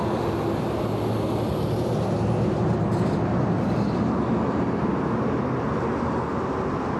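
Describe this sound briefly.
Steady din of road traffic mixed with the diesel machinery of an earthworks site, excavators working beside a dump truck, with no single sound standing out.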